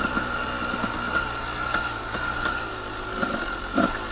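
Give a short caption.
Two-stroke dirt bike engine revving up and down as it rides a trail, with knocks and rattles from the bike over rough ground and a steady high whine underneath.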